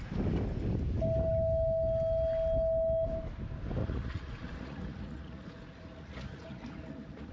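Wind buffeting the microphone aboard a boat on the water, a dense low rushing noise. About half a second in, a steady single-pitched tone sounds for about two seconds. After that the rushing eases somewhat.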